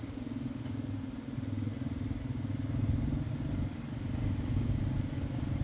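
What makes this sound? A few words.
vehicle engine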